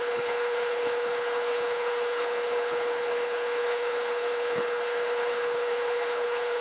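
A steady hum at one pitch over a faint even hiss, with a few faint soft ticks.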